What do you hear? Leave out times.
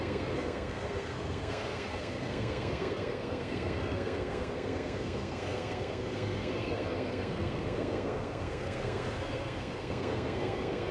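Freight train rolling past, its wagons' wheels clicking over the rail joints in a steady, unbroken run.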